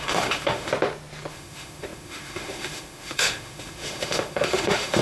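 Hands rummaging in a cardboard shipping box: crumpled packing paper rustling and small plastic accessories and cables clicking and clattering against each other. One sharp knock about three seconds in, and a cluster of clicks near the end.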